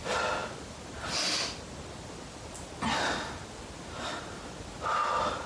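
A man breathing audibly while holding a side plank: about five faint, short breaths, roughly one a second.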